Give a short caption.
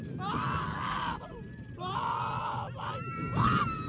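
Roller coaster riders screaming: about five long, high screams one after another, over the low rumble of the ride.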